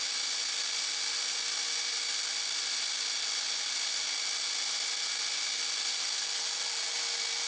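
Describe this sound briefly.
Electric belt sander running under load as the steel of an old Hults Bruk axe head is ground against the moving abrasive belt to take off rust and surface marks. It makes a steady whine with a hum under it.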